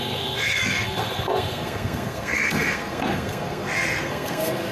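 Crows cawing three times, about a second or two apart, with sharp chops of a cleaver into a wooden chopping block in between. The chops are the loudest sounds.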